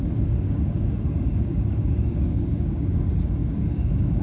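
Steady low rumble of a Boeing 737-800 cabin during the approach to landing: CFM56-7B engines and airflow over the airframe, with no distinct bumps or changes.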